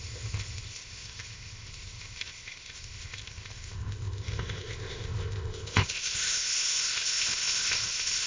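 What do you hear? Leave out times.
Food frying in a hot multi-section frying pan, among it a tteokgalbi patty and English muffins.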